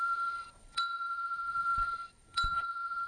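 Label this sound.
bell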